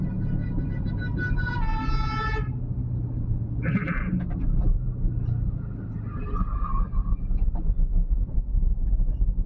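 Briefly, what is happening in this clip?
Steady low rumble of a vehicle's engine and tyres driving through town traffic, with horns from surrounding traffic tooting several times.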